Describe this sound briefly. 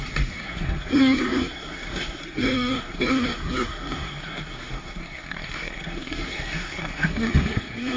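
Dirt bike engine revving up and down again and again under the throttle while riding a trail.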